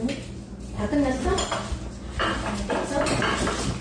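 Tableware clinking on a dining table during a meal: plates, bowls and utensils knocked and set down, with a few sharp clinks, the loudest about two seconds in.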